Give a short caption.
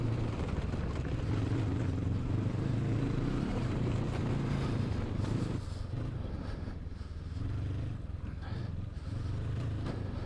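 Honda CB500X's 471 cc parallel-twin engine running while riding a dirt trail, the throttle rising and falling.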